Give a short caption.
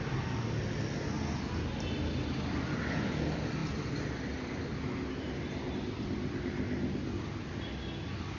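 Steady busy road traffic: passing cars, auto-rickshaws and two-wheelers, their engines and tyres making a continuous hum.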